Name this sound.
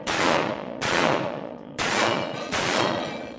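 pistol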